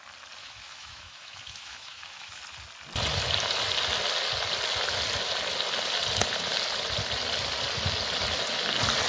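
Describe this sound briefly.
Sausages and pork frying in a pan over wood embers.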